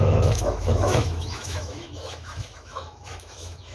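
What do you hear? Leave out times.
Pit bull growling as it grips and tugs a hanging tyre on a spring pole.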